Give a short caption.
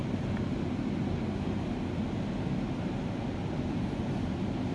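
A steady, loud, low background rumble, an even noise with no rhythm or pitch, like a fan or distant machinery running.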